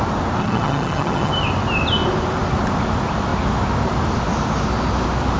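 Steady droning chorus of 17-year periodical cicadas (Magicicada) with a low rumble beneath it, and two short high chirps about one and a half seconds in.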